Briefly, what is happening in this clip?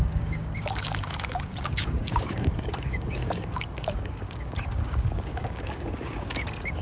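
Mute swan cygnets peeping in short, scattered calls over a steady low rumble.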